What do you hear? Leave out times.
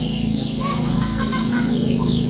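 Rural outdoor ambience: small birds chirping throughout.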